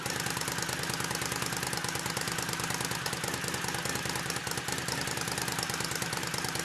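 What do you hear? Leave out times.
Suzuki TL1000S 90-degree V-twin idling steadily through a carbon slip-on muffler with its baffle removed.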